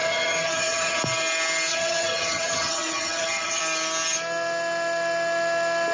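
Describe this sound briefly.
Circular saw blade of a combination woodworking machine ripping a wood plank: a steady machine whine with the hiss of the blade cutting.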